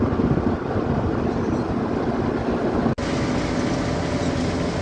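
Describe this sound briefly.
Steady engine and road noise of an MSRTC state transport bus heard from inside while it drives.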